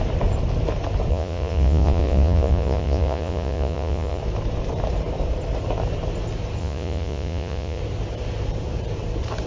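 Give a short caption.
Jeep CJ7 driving, its engine running with a steady low hum, along with occasional knocks and rattles.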